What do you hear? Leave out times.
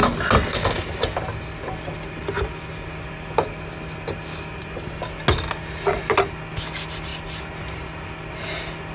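Scattered clicks, knocks and light clatter of small hard objects being handled.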